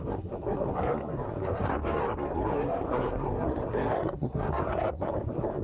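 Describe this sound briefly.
Wind buffeting the microphone, a loud continuous rumbling rush that swells and dips irregularly.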